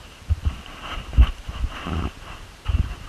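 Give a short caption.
Rowing boat taking a stroke from the bow seat: sharp knocks of oars turning in their oarlocks and of the rigging, over an irregular low rumble.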